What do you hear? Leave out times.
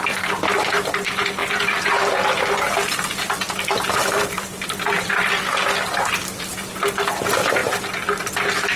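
Hot frying oil crackling and bubbling in a pot while a mesh skimmer is drawn through it to lift out crumbs of fried batter. A steady low hum runs underneath.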